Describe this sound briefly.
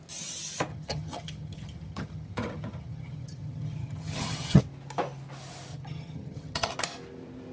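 Light handling sounds on a workbench while a cut pane of glass is measured with a tape measure.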